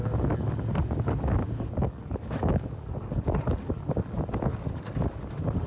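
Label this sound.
wind noise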